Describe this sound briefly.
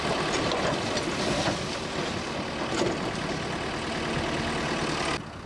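Mobile crane's diesel engine running steadily under load as it hoists an overturned bus upright.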